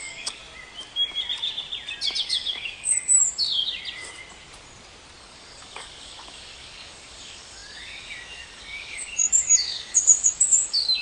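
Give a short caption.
Birds singing and chirping in several short bouts of quick, high sweeping notes, over steady low background noise.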